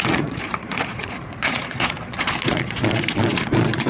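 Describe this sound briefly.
Scissors cutting open a foil-lined plastic snack packet: the crinkling of the handled bag with many small, irregular clicks and snips.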